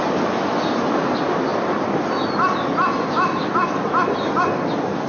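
A bird calling six times in a quick, even series, a little over two calls a second, starting about halfway through, over a steady background hiss.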